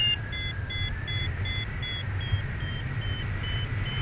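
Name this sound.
variometer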